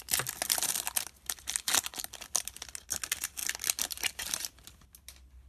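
Foil wrapper of a 2019 Bowman baseball card pack being torn open and crinkled: dense crackling for about four and a half seconds, then fainter, scattered rustles.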